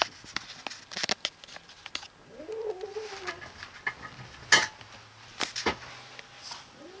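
Domestic cat yowling in a territorial standoff with another cat: a low, drawn-out moan that rises and then sinks about two and a half seconds in, with a second one starting near the end. Scattered sharp clicks and taps are heard alongside.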